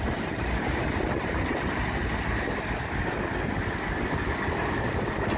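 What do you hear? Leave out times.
Nissan Navara ute's engine running under load as it tows a bogged ute through soft sand, with wind rumbling on the microphone.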